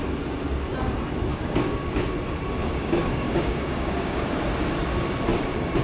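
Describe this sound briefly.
Vande Bharat Express electric train set rolling along the platform: a steady rumble of wheels on rail.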